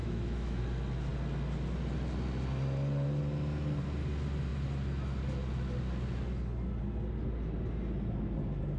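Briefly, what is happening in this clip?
Motorcycle engines running and revving, rising and falling in pitch.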